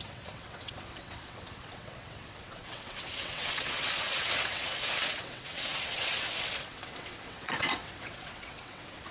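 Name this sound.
plastic bag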